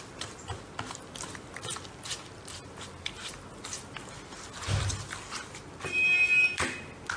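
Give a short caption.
A hand mixing thick, fermented rice-and-coconut appam batter in a steel bowl, making irregular wet squelches and clicks.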